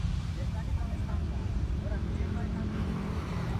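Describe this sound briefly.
Batik Air Airbus A320's jet engines at takeoff thrust on the takeoff roll.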